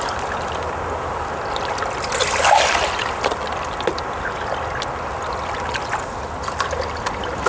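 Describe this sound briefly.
Running water trickling and lapping steadily, with several louder watery surges now and then.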